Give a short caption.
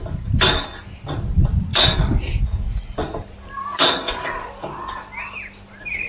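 Wire cutters snipping through welded steel wire mesh.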